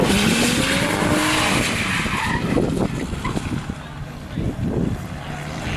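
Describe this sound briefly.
A car sliding sideways on a wet race track, its engine revving up and down through the slide, with tyre noise.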